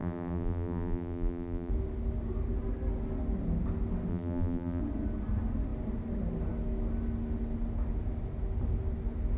Songjiang Nanjing Station - Into MRT stations